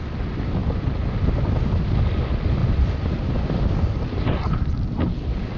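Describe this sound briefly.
Rushing wind on the microphone of a camera carried on a paraglider in flight.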